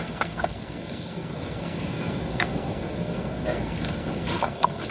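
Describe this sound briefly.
Chopsticks clicking and scraping against a small stainless-steel bowl and side-dish plates while eating.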